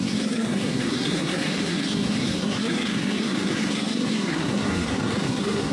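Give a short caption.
A freight train passing close by: a CN GE ES44AC diesel locomotive's engine running strongly.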